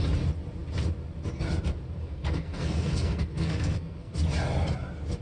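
Handling noise on a workbench: scattered light clicks and knocks as wooden dowel rods are put down and picked up, over a steady low hum.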